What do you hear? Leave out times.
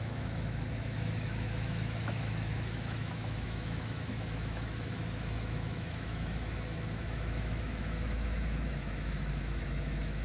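Link-Belt excavator's diesel engine running steadily as it works.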